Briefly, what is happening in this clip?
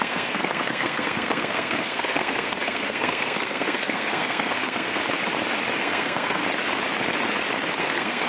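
Heavy rain falling steadily, a dense, even spread of close drop impacts.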